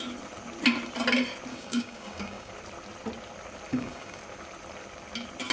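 Onions and tomatoes simmering in water in an aluminium pressure-cooker pot. Several short knocks and clinks of a spoon against the pot are heard as spoonfuls of ghee are dropped in.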